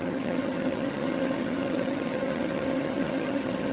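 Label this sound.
machine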